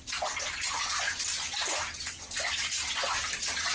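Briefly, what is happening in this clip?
Water splashing and sloshing in a bathtub of soaking laundry as a small child's hands work the clothes.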